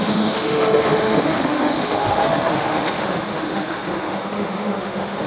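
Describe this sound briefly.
Model railway goods train running round the layout, its wagon wheels rolling on the track in a continuous rattle that grows louder and fainter as the train circles.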